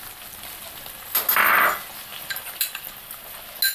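Kitchen utensil handling over a pan of curry: a brief scraping rustle about one and a half seconds in, then a few sharp clinks of a utensil against a container or the pan.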